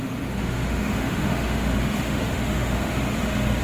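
Steady hum with an even rushing hiss: the running air pumps and filtration of a room full of aquarium tanks.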